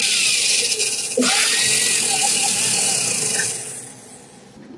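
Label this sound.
electric drill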